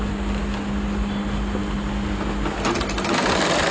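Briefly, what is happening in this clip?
Juki heavy-duty feed-off-the-arm industrial sewing machine stitching in two runs.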